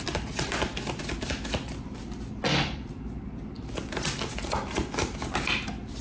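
Tarot deck being shuffled from hand to hand: a run of quick, soft card clicks and flutters, with one louder knock about two and a half seconds in.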